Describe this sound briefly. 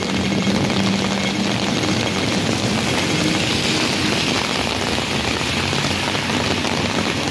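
Heavy rain hissing on a wet city street with traffic running.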